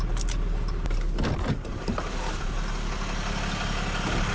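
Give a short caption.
Tow truck's engine running steadily at low speed as the truck is moved a short way.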